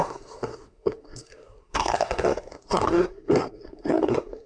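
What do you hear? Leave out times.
Close-up chewing and crunching of hard pieces of sweet ice in the mouth: a rapid string of sharp crunches with a few short pauses.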